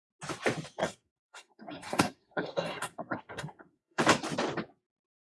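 Rummaging through parts and containers: a run of irregular clattering and rustling handling noises, coming in about six short bunches.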